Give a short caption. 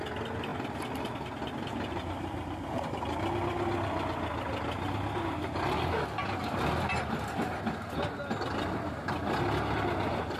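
Diesel tractor engines running steadily while a tractor-driven brick-making machine works clay.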